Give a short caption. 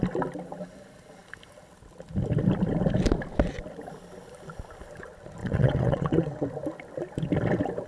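Scuba regulator exhalations heard underwater.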